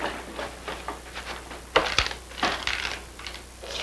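Light rustling and handling noises with scattered small clicks and taps, and a sharper knock about two seconds in: a grocery delivery and a paper slip being handled on a kitchen counter.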